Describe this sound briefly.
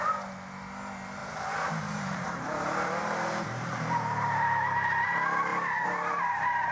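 Subaru Impreza WRX turbocharged flat-four engine revved hard and repeatedly through the gears, pitch climbing and falling again as the car accelerates and brakes between the cones, with tyres squealing at times.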